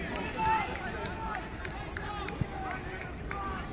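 Players' voices shouting and calling across an outdoor football pitch, many short overlapping calls with one louder call near the start.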